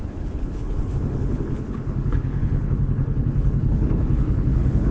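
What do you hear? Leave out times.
Kawasaki Ninja 650's parallel-twin engine running as the motorcycle rides along, heard under heavy wind rush on the helmet camera.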